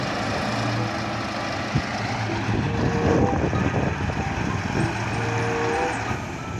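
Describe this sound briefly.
Heavy multi-axle dump truck's diesel engine running as the truck drives over rough, uneven ground.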